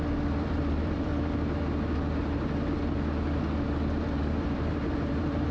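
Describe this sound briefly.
Diesel engine of a piece of heavy earthmoving equipment running steadily at an even speed.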